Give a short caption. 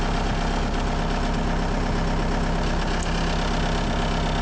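Skid steer loader's engine running steadily while its hydraulics work the swing backhoe attachment.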